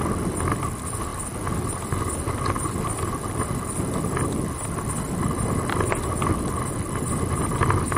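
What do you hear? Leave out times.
Bicycle rolling fast over a dirt and gravel trail: continuous tyre rumble with small jolts and rattles, picked up by a body-worn action camera.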